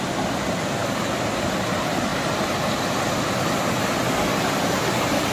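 Steady rush of falling water from the Dudh Dhara waterfall on the Narmada river.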